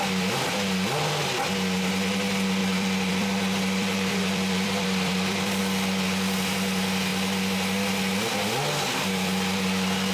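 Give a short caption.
Dallara SF14 Super Formula car's 2.0-litre turbocharged four-cylinder engine being warmed up. It idles steadily and is blipped on the throttle in repeated bursts.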